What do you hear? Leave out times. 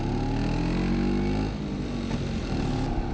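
1960 Vespa scooter's two-stroke single-cylinder engine pulling under acceleration.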